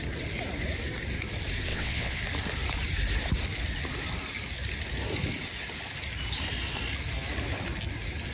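Spinning reel being cranked to bring in a hooked crappie: faint steady handling noise, with one sharp knock about three and a half seconds in.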